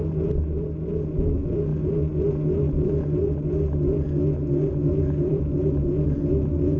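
Steady low rumble from a bicycle rolling over asphalt: tyre noise and wind on the camera's microphone, with a hum that wavers up and down in a regular rhythm.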